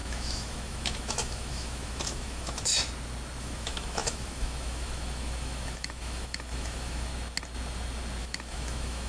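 Computer keyboard typing a few irregular keystrokes, the loudest about two and a half seconds in, then four single sharp mouse clicks about half a second to a second apart, over a steady low hum.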